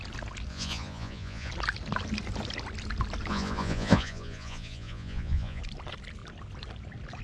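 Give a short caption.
Shallow muddy water splashing and trickling as hands work through mud.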